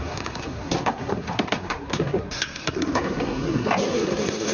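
Hand-cranked coffee grinder: a few clicks and knocks as it is handled, then from about three seconds in the steady rasping crunch of beans being ground.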